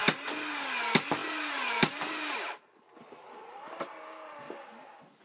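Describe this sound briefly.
Battery-powered Nerf Speed Swarm dart blaster revving its motor and firing three darts.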